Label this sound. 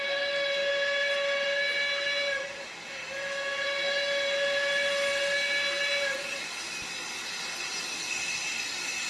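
steam locomotive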